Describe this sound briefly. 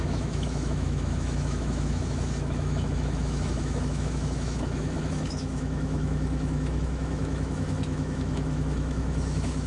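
Steady drone of a small fishing boat's engine and hydraulic net hauler running while a gill net is hauled aboard, with a higher hiss coming and going.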